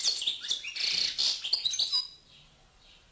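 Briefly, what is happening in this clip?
A wild-caught European goldfinch singing in three bursts of rapid, high twittering, with fainter short chirps repeated evenly in between.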